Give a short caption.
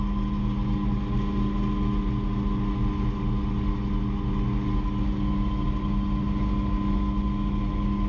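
Mosquito XET ultralight helicopter's turbine engine running steadily.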